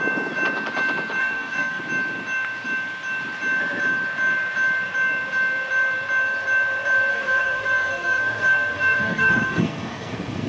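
Air horn of a GE AC44C6M diesel locomotive, a chord of several notes, sounding one long blast that stops about a second before the end. The low rumble of the oncoming train rises as the horn ends.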